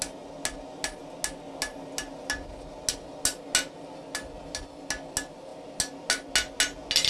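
Small ball peen hammer striking a hot round bar over the edge of an anvil: about twenty light, quick blows at roughly three a second, bending the bar down to start a hook. A short rattle comes near the end.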